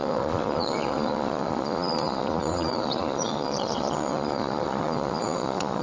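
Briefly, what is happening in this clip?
Steady distant rumble of a double-stack intermodal freight train's cars rolling away along the track. Birds chirp now and then above it.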